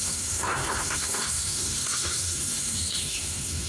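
Bath bomb fizzing faintly as it dissolves in a tub of water, with a few soft splashes from a hand moving through the water.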